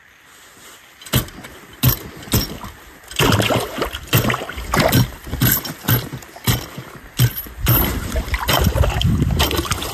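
After about a second and a half of silence, sharp knocks come roughly every half second, with water splashing and sloshing between them. This is work at a water hole in the ice over a submerged beaver trap.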